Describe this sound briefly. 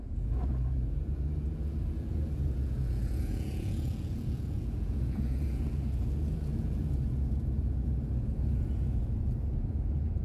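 A car's engine and tyre noise heard from inside the cabin while driving, a steady low hum whose pitch rises and falls with speed.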